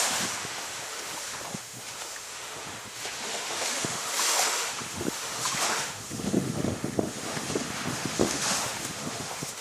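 Small waves lapping at a sandy shore, with wind buffeting the microphone in slow gusts. A stretch of close, crackly water splashing comes about six to eight and a half seconds in.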